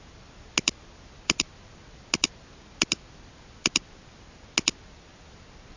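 Computer mouse button clicked six times, each click a quick double tick of press and release, roughly once every second.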